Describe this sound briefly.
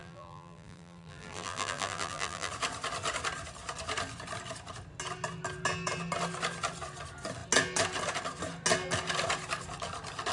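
Wire whisk beating a flour batter in a stainless steel bowl: fast metallic scraping and clinking in long runs, with two short breaks.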